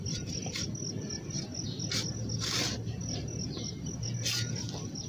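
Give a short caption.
Insects chirping in a steady, high-pitched pulsing trill, with a few short scrapes and knocks scattered through.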